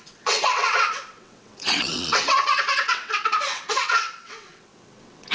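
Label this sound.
child laughter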